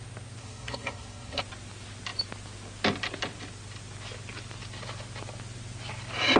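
Irregular light clicks and knocks over a steady low hum, with a louder, noisier knock-like sound about six and a half seconds in.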